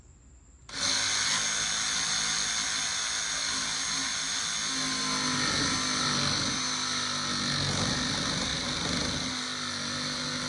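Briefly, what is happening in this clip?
Cordless DeWalt jigsaw cutting through a sheet of plywood.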